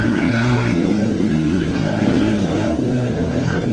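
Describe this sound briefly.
Kawasaki KMX125's single-cylinder two-stroke engine, fitted with a VForce 3 reed valve, revving up and down through the throttle on a dirt trail, heard from on board the bike.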